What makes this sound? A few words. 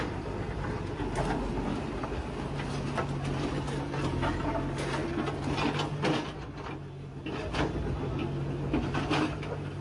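backhoe loader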